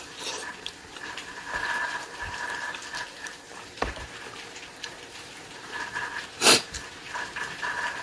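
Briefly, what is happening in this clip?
Close-miked eating sounds: chewing and lip smacking on soft, soupy oxtails and butter beans.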